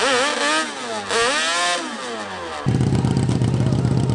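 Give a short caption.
Hill-climb motorcycle engines revving hard, the pitch rising and falling again and again as the throttle is worked.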